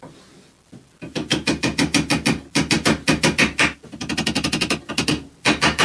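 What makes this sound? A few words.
hammer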